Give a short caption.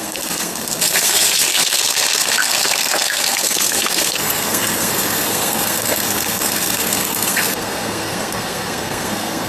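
Egg sheets frying on a hot flat-top griddle, sizzling steadily.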